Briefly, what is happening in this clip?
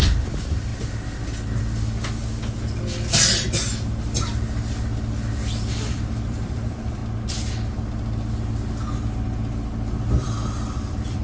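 Low-floor city bus engine idling steadily, heard from inside the passenger cabin.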